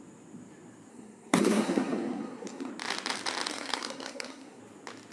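Fireworks: one loud bang about one and a half seconds in that trails away over about a second, then a rapid run of crackling pops lasting about a second and a half, and one last pop near the end.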